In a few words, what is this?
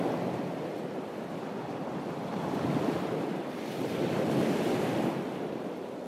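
ocean waves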